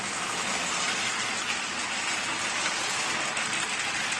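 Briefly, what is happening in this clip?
OO gauge model container freight train running past on the track, a dense rattling clatter of small wheels over the rails.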